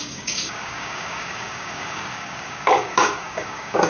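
A brief rush of running tap water at the start, then about four sharp clicks and knocks from a plastic kitchen jar being handled and its lid worked, beside a pan of milk tea on a gas stove.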